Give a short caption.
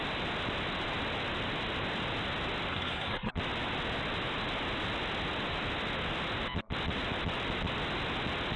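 Loud, steady static hiss from a low-quality recorder's audio, drowning out everything else, with five very brief dropouts spread through it.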